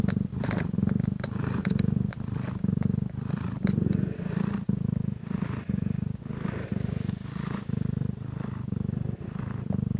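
Domestic tabby cat purring steadily while nursing her newborn kittens. The purr swells and fades about once a second with her breathing.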